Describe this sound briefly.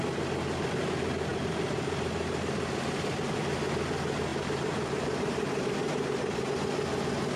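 Farm tractor diesel engines running at low revs in a slow parade, a steady throbbing hum throughout.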